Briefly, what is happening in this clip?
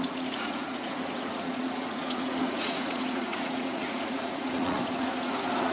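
Tap water running into a stainless steel bowl and splashing as gloved hands rinse and rub pieces of red spotted grouper, with a few light knocks and a steady low hum underneath.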